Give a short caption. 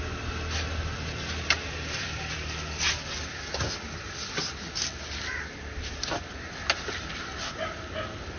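Sharp knocks of a cleaver chopping through a large fish into a wooden stump block.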